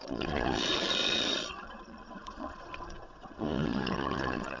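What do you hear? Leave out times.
Scuba diver breathing through a regulator underwater: bursts of exhaled bubbles gurgling and hissing.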